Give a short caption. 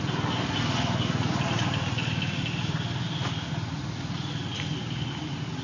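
Steady outdoor background.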